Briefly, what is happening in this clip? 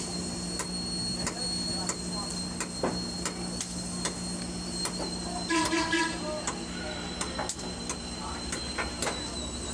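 Norfolk & Western 611, a J Class 4-8-4 steam locomotive, standing under steam: a steady low hum with a thin high whine that slowly sinks in pitch, and many irregular sharp ticks and knocks.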